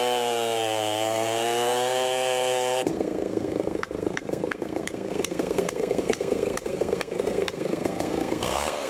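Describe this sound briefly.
Large gas chainsaw cross-cutting a thick white oak log.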